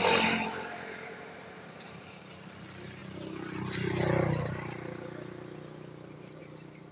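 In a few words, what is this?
vehicle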